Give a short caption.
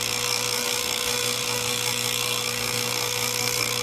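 A homemade high-voltage hairpin rig drives a microwave oven's AC fan motor, giving a steady electrical hum and whine.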